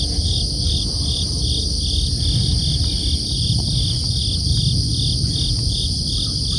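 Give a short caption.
Chorus of crickets and other insects.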